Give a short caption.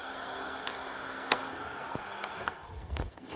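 Wood lathe running with sandpaper hissing against a spinning walnut handle, with small scattered ticks.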